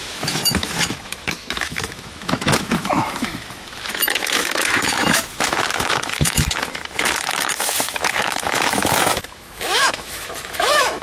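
Clattering, clinking and rustling of objects being handled, with frequent sharp knocks and a lull just before the end.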